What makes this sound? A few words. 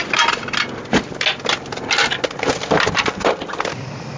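metal tubes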